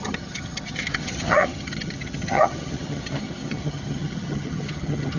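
A whippet gives two short barks about a second apart while playing with a ball, with paws scuffling and crunching on snow throughout.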